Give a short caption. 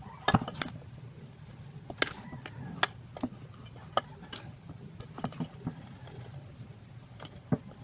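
Hands tossing small anchovies through flour in a stainless steel mixing bowl, with scattered light clicks and taps of fish, fingers and bowl rim against the metal.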